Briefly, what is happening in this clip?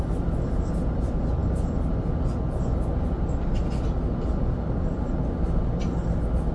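Fingers rubbing and scratching through a Jindo dog's fur during a belly massage: faint, scratchy rustling, over a steady low hum.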